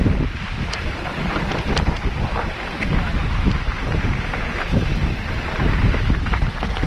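Wind buffeting the microphone of a mountain bike riding down a dirt forest trail, over an uneven low rumble from the tyres and frame, with scattered clicks and rattles as the bike goes over the rough ground.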